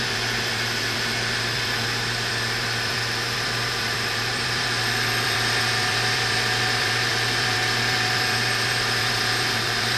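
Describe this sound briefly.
Citizen M16 CNC Swiss-type lathe with its spindle running at a steady speed: an even machine hum with a strong low drone and fainter higher tones over a steady hiss, unchanging throughout.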